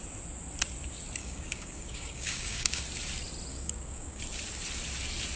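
Hands brushing through loose, crumbly peat soil around freshly pulled ginger rhizomes: soft rustling with a few scattered sharp crackles and clicks, over a steady low rumble.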